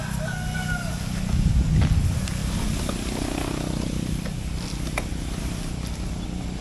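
A rooster crowing once at the start, one drawn-out call, over a steady low rumble that swells louder about one and a half seconds in.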